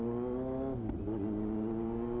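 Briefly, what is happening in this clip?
Kawasaki Z900 inline-four motorcycle engine pulling away from a standstill and accelerating hard through the gears.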